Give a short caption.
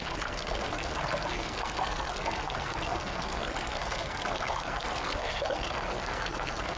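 Water running in a steady, even trickle.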